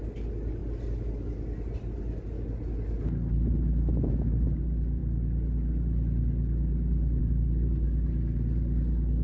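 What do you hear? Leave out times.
Riverboat's diesel engine running under way, a steady low drone of several held tones with some wind and water noise.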